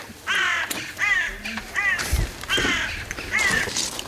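A crow cawing about five times in a row, harsh calls under a second apart. There is a low thud about two and a half seconds in.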